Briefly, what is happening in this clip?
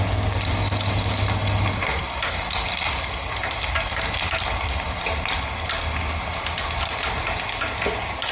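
Battered chicken fillet pieces deep-frying in hot oil in a small enamel pot: a steady sizzle thick with small crackling pops.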